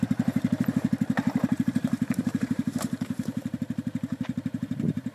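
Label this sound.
ATV engine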